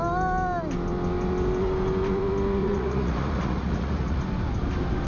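Wind rush and motorcycle engine noise inside a riding helmet at speed. In the first second a rider's voice glides through a short sung phrase, followed by a steady drone until about three seconds in.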